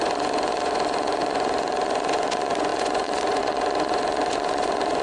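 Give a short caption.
Vintage film projector running: a steady mechanical whirring clatter with a constant hum.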